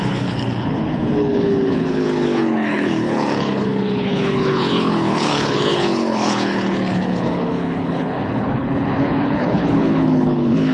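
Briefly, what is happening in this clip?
A pack of V8 NASCAR stock cars racing past one after another.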